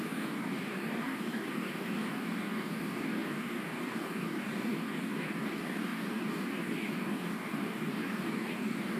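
Steady rushing of river water picked up by an outdoor webcam microphone, even and unbroken, with a faint steady hum underneath.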